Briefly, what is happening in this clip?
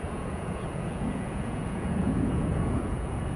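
Jet aircraft engines rumbling steadily.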